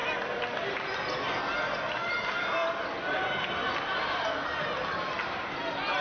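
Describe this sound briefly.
Live basketball game sound in an arena: the ball dribbling on the hardwood court, with voices in the hall.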